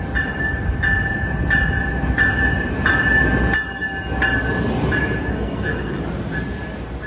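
Siemens SC44 Charger diesel-electric locomotive pulling a passenger train into the station, its engine and wheels rumbling as it passes close by. A bell rings in steady strokes about every 0.7 s, fading as the locomotive goes past.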